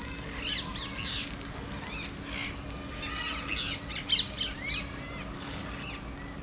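Birds chirping and calling in quick, overlapping short notes, over a steady low rumble.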